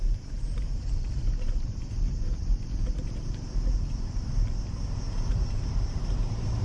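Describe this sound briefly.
A heavy lorry going past on the road.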